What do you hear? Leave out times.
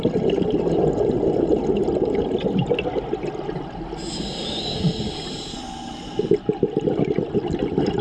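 Scuba diver breathing through a regulator underwater.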